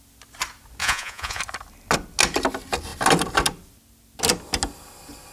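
Hard plastic clicks and clatter as a cassette tape is handled out of its case and loaded into a portable cassette player, several sharp clicks a second apart, the last ones as the START button is pressed. Faint tape hiss begins near the end as playback starts.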